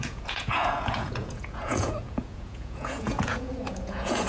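Close-up eating sounds: a metal spoon scraping and clicking against the food, then chewing and wet mouth noises. There are several sharp clicks, with a longer noisy stretch about a second in and another near the end.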